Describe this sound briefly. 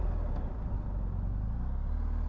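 BMW R1250 GS Adventure's boxer-twin engine running under way, with rough wind buffeting on the microphone.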